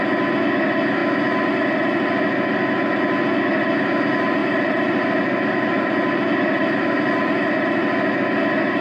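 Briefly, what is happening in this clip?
Recorded EMD 16-645E3 diesel engine sound from a Zimo sound decoder, played through the Visaton loudspeakers of a G-scale GP40 model locomotive, idling steadily.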